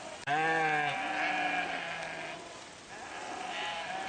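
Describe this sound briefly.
A flock of sheep bleating.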